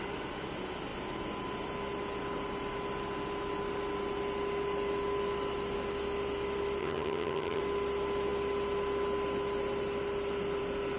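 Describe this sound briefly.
DC shunt motor driving a 3.5 kVA alternator, running steadily with a whirring hum and a steady whine, the alternator on open circuit.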